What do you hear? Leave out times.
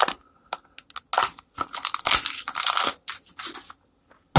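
Intermittent crinkling and tearing, like packaging being handled.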